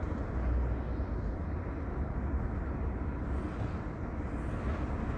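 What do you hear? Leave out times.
Steady road and engine noise heard from inside a car cruising at highway speed, about 80 km/h, dominated by a deep low rumble.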